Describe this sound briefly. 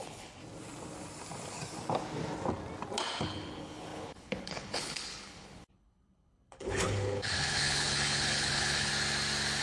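A microfiber towel rubs and squeaks on a chrome gear knob.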